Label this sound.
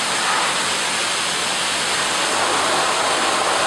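car wash spray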